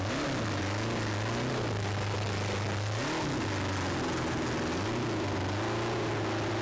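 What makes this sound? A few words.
engine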